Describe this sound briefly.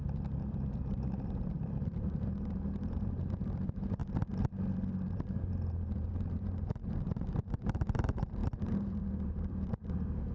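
Motorcycle engine running while riding a gravel road, its note dropping and rising a few times with the throttle. Scattered knocks and rattles from bumps in the road.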